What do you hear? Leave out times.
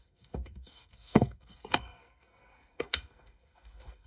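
Handling noise.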